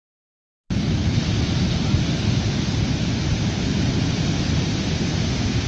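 Surf breaking on a sandy beach: a loud, steady rush of waves that starts about a second in, with a heavy low rumble.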